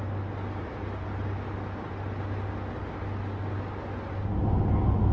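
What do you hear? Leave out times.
Diesel railcar of the Anpanman train standing at a platform with its engine idling.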